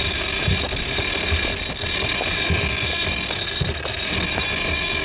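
Handling noise of an RC helicopter being carried on foot, picked up by a camera mounted on its frame: low thuds about once a second as it is jolted with each step, over wind rumble on the microphone.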